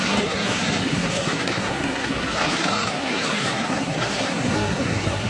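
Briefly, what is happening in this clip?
Computerized pattern sewing machine running, its needle stitching steadily through shoe-upper pieces clamped in a template pallet, with a continuous mechanical whir.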